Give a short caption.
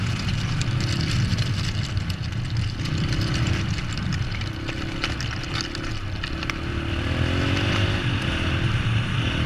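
Dirt bike engine running while riding, its pitch rising and falling with the throttle, under heavy wind noise on the microphone.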